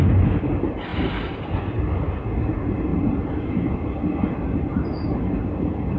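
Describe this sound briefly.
Express train coaches running on the track at speed, heard from alongside the coach: a steady rumble with wheel clicks over the rails.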